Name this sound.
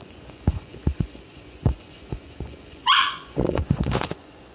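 dog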